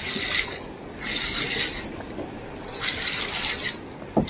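Spinning reel being cranked, its gears and spool whirring in spurts of just under a second with short pauses, as line is wound in on a hooked fish.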